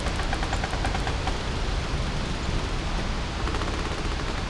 poplar woods, Drava river, Slovenia - creaks, winds, distant traffic hum